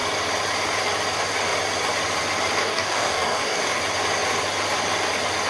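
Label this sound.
milling machine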